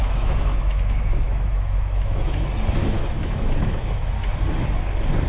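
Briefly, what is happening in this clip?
Double-decker bus on the move, heard from inside as a steady low engine and road rumble.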